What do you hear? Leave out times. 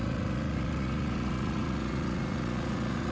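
Kirloskar iGreen 5 kVA diesel generator engine running steadily in its cool-down run before automatic shutdown.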